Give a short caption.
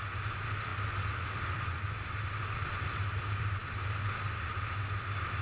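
McLaren 570GT cruising at highway speed, heard onboard: a steady low engine drone under a broad hiss of tyre and wind noise.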